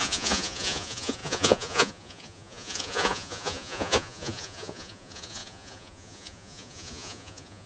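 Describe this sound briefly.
Irregular rustling and crinkling with many scattered clicks, most likely handling noise from the phone being moved around in the hand.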